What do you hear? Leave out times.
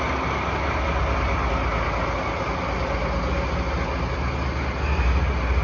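A DD51 diesel-hydraulic locomotive's twin V12 diesel engines working as it pulls a train away and passes close by.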